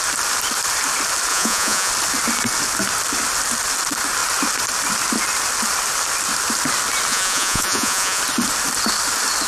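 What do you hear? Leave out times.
Steady summer rain falling in a forest.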